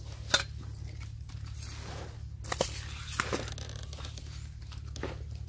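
Plastic bag crinkling and rustling as it is handled, with a few sharp clicks in between.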